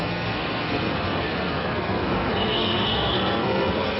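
Steady road-vehicle noise: an even rumble and hiss, with a faint high tone briefly near the end.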